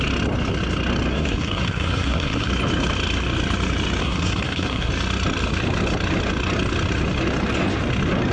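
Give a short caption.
Truck hauling a backhoe on a trailer: steady engine rumble and rattling road noise.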